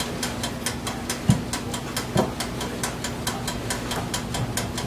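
Rapid, even ticking, about five ticks a second, from a toaster oven's wind-up timer while bread toasts, over a faint steady hum. Two soft knocks come partway through as avocado halves are set on the plates.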